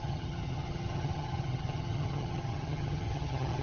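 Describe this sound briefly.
Motorcycle engine running steadily while riding through traffic.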